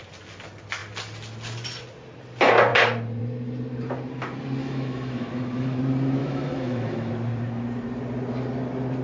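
Metal engine parts clinking as diesel main bearing shells and caps are handled: several light clinks, then a louder clatter about two and a half seconds in. A steady low hum runs underneath from about half a second in.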